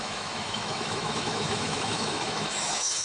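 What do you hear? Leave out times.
Scuba diver breathing underwater through a regulator.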